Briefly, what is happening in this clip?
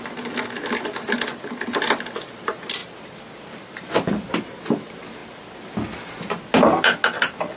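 Scattered clicks, knocks and plastic rattles of hands and a screwdriver working loose the plastic air box of a Predator 3500 generator.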